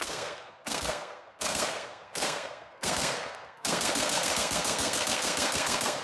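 AR-15 firing five single shots about two-thirds of a second apart, then a rapid run of about twenty shots in just over two seconds, as in bump firing.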